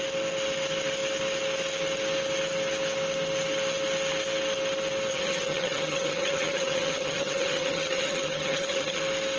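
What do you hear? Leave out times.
Stick-welding arc from an Esab OK 48.00 7018 2.5 mm electrode burning without a break through an open-root pass, a steady crackling hiss with a constant hum under it.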